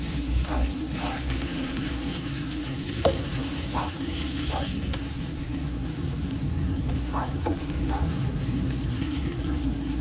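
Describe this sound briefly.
Sugar syrup spooned slowly over a tray of semolina cake, sizzling and hissing as it soaks in.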